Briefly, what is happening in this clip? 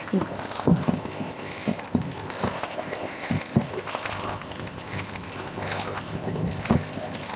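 Tandem kayak being paddled.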